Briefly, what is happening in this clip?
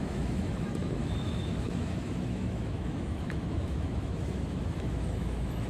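Steady city traffic noise: a constant wash of passing vehicles with no single event standing out.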